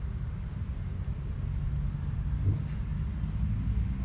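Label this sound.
background noise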